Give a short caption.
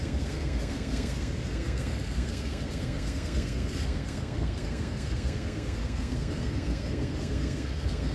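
Long freight train of open-top gondola wagons rolling past: a steady rumble of wheels on rail with the rattle of the wagons.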